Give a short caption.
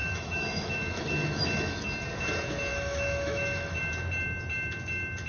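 Freight train of loaded centerbeam lumber flatcars rolling past, the steel wheels clicking over the rail joints, with a steady high whine.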